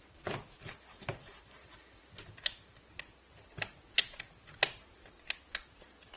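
Plastic chain-brake parts of a Stihl chainsaw clicking and tapping against the crankcase as they are handled and fitted onto their stud: irregular light clicks, the loudest a couple of sharper knocks around the middle.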